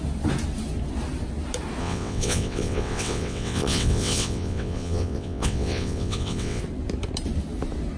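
Handling noise from a camera being set in place: scattered small clicks, taps and rustles, with one sharper knock about four seconds in.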